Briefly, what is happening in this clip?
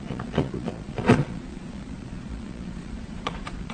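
Scattered small plastic clicks and taps of wire plug connectors and wiring being handled and pushed back onto the power board of a De'Longhi ESAM coffee machine during reassembly, with a few sharper clicks.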